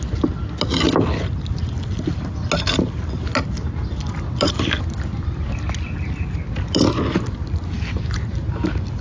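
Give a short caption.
Metal spoon stirring and tossing cooked papaya pieces in a ceramic bowl, clinking against the bowl several times at irregular intervals, with soft sounds of food being moved between clinks.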